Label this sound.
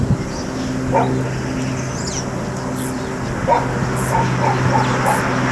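dog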